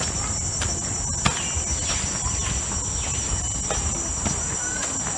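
Forest insects keep up a steady high-pitched drone, with the irregular crunch of footsteps on a dirt trail and a few short chirps.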